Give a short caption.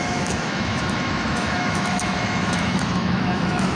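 Steady, faint drone of a distant engine.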